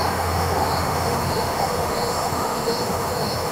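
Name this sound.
cricket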